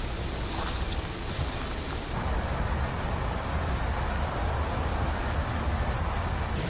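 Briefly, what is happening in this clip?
An insect's steady, high-pitched trill, continuous and unbroken.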